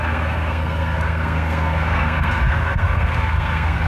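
Steady low engine drone of a motor vehicle running at a distance, with a few low thumps about halfway through.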